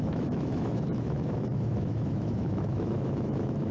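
Steady wind buffeting the microphone over the low rumble of a motorcycle on the move.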